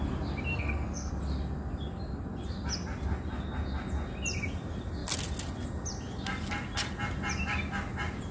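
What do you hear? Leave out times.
Birds calling intermittently with short high chirps, including a couple of brief rapid call series, over a steady low background rumble, with a few sharp clicks.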